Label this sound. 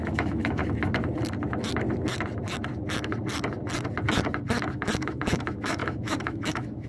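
ratchet wrench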